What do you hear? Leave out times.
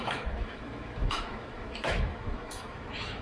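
Forks and spoons clinking and scraping on ceramic plates as people eat: about a dozen light, irregular clinks.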